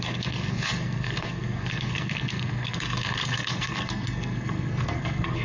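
A small paper vanilla sachet being torn open and crinkled, its powder shaken out into a mixing bowl. It gives a scatter of short, sharp crackles, most about half a second in and again midway.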